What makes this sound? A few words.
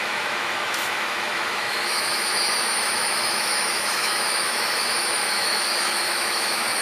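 insect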